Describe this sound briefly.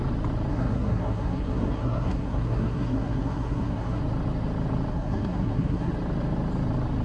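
A vehicle engine idling steadily, a low even hum.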